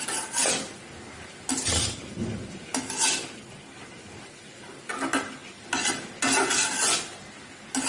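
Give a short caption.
Spatula stirring and tossing chopped water spinach in a metal wok, a run of quick scrapes against the pan.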